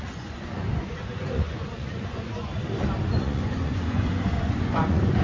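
Busy street traffic: a steady low rumble of passing vehicle engines that grows louder toward the end.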